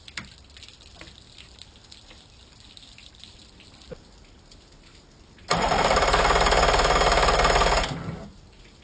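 Yamaha 90 outboard cranked over by its electric starter for about two and a half seconds, a loud fast pulsing that starts abruptly and dies away, after faint clicks from the fuel line fitting being handled.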